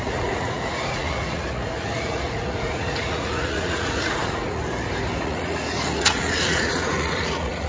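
Lionel O-gauge toy trains running on their three-rail track, a steady rattling rumble with a faint wavering whine above it. One sharp click comes about five and a half seconds in.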